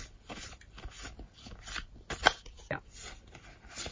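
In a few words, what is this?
trading cards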